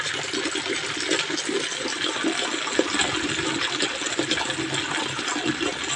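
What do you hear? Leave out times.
Running water pouring into a plastic basin full of yellow beans being washed, a steady gushing splash.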